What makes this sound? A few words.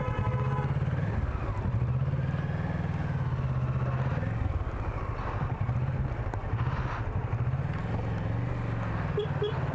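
motorcycle engine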